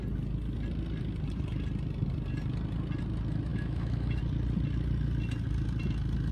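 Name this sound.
tractor engine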